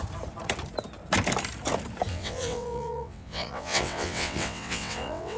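Metal latch and wooden lattice chicken-coop gate clicking and knocking as the gate is unlatched and pulled open, with hens giving short calls, one about two and a half seconds in and another near the end.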